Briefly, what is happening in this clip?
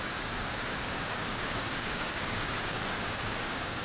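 Steady rain: an even, unbroken hiss with no single drops or thunder standing out.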